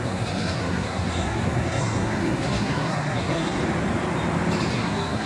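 Steady low rumbling background noise, with brief faint high chirps now and then.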